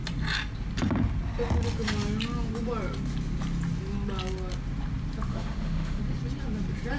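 A sharp knock about half a second in, then a person humming softly in short gliding phrases, with a few small clicks of eating and handling.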